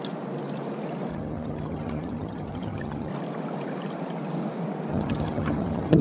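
Steady rush of water along the hull of a two-person outrigger canoe being paddled, with faint light splashes. About six seconds in comes a sudden loud low thump, followed by a low rumble.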